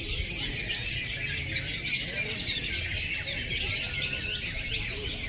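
Many caged green leafbirds (cucak hijau) singing at once in a contest round: a dense, unbroken chorus of quick overlapping whistles, chirps and trills.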